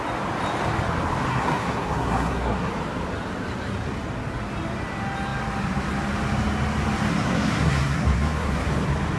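Urban road traffic: cars running and passing, a steady rumble with a low engine hum that grows stronger in the second half.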